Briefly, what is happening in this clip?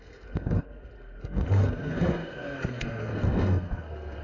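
Stihl FS 460 clearing saw's two-stroke engine revving up and dropping back again and again as its blade cuts through young spruce and undergrowth.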